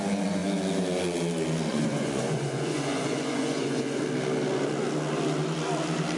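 Two speedway motorcycles, 500cc single-cylinder racing engines, running hard round the bend and down the straight, their engine pitch wavering up and down as the riders work the throttle.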